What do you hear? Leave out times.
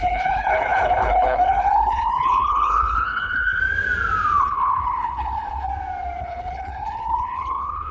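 Emergency-vehicle siren wailing.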